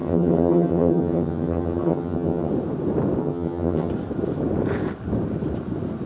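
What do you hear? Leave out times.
Wind blowing across the camera microphone, a rushing rumble that rises and falls in gusts.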